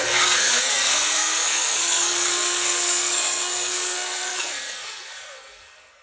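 DeWalt sliding compound miter saw starting suddenly and spinning up with a rising whine, then running loud and steady as its blade cuts through a NuCORE vinyl floor plank. About four and a half seconds in the trigger is released and the blade winds down with a falling whine.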